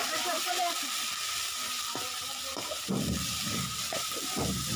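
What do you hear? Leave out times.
Chicken and curry masala sizzling in hot oil in a wok, with scattered small pops.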